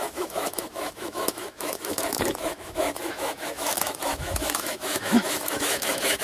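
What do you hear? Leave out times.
A hand saw cutting through firewood with steady back-and-forth strokes, each stroke a rasp of teeth in wood.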